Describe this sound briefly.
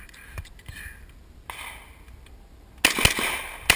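Rifle shots.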